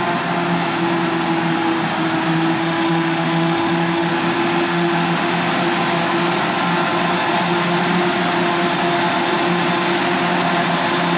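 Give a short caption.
Krone BiG X 530 self-propelled forage harvester chopping maize, with a Massey Ferguson tractor and trailer running alongside. Their engines make a steady drone over a continuous hiss.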